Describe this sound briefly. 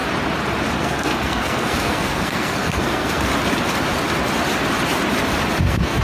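Small North Sea waves washing in over a shallow sandy beach, with wind on the microphone.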